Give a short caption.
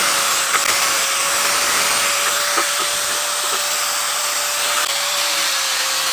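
Angle grinder with a sanding pad running and sanding a wooden board.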